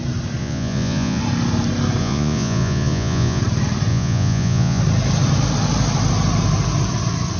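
A motor vehicle engine running steadily, growing a little louder from about a second in and easing off near the end.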